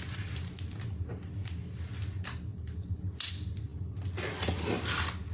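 Off-camera handling noise: scattered clicks and rustling, with one sharp loud click about three and a half seconds in, over a steady low hum.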